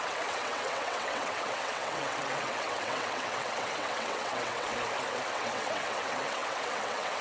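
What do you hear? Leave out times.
Shallow creek water running over a gravel bed, a steady, even rushing with no splashes or breaks.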